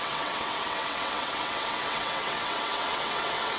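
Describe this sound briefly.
Cron Craft desktop CNC router's spindle turning a fishtail bit at 1000 RPM as it cuts into acrylic sheet, running steadily with a few faint thin high tones. The spindle speed is far too low for the material the bit has to remove, so the cut fails.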